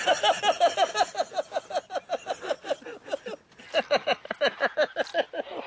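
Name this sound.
laughter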